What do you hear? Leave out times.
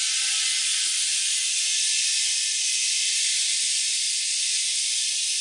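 Compressed air hissing steadily from a lock-on air chuck into a truck tire whose bead has not seated, so the tire is not yet taking air.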